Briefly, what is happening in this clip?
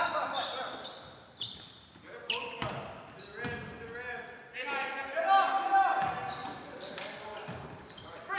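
Indistinct shouts and calls of players echoing in a gymnasium during a basketball game, with a basketball bouncing on the hardwood floor.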